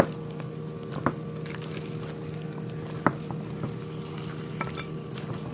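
Thick fruit-laden Christmas cake batter being mixed in a bowl: soft, irregular squishing with a few sharp clicks spaced a second or more apart, over a steady low hum.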